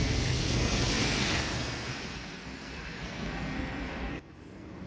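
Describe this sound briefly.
KTX high-speed trains on a station track.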